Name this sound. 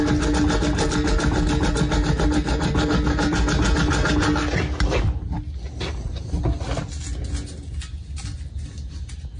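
power tool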